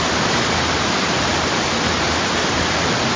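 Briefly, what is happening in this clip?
Rushing mountain creek: whitewater tumbling over rocks, a steady, even rush of water.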